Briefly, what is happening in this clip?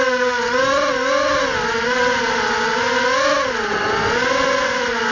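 The motors and propellers of an FPV drone whining continuously, the pitch rising and falling again and again as the throttle changes.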